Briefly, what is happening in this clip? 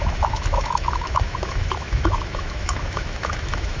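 Light rain pattering in scattered drops over a steady low rumble.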